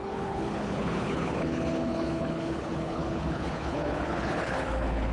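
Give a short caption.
Steady noise of busy toll-road traffic: cars and trucks passing, their engine tones changing as each goes by.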